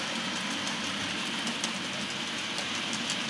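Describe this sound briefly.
Hornby OO gauge model steam locomotives and coaches running on the layout's track: a steady whir and rumble of motors and wheels.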